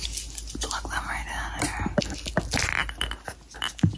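Soft rustling close to the microphone, then a few sharp clicks and taps in the second half, the loudest a quick cluster about three seconds in.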